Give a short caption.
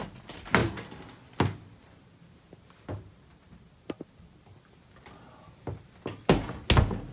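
Wooden doors and shutters being handled, giving a run of irregular knocks and thuds.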